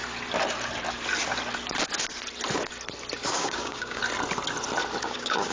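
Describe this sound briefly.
Aquarium filter running: water trickling and splashing over a steady electric hum.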